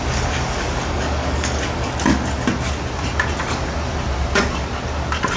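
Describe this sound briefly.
A dog playing by herself with a ball: scattered knocks and thumps as she pushes it about.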